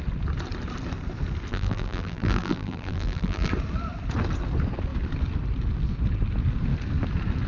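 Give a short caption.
Wind buffeting the microphone: a steady low rumble with scattered clicks and knocks.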